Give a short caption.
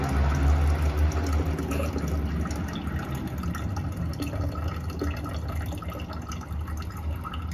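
Liquid trickling and dripping from an upturned glass tea kettle into a glass carafe in a slow, thin pour.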